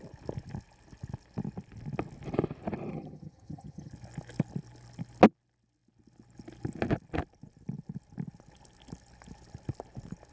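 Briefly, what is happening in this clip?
Small pond waterfall splashing into the pond.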